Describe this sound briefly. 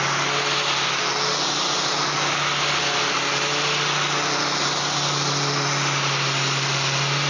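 3M 6-inch random orbital air sander running on a solid surface countertop.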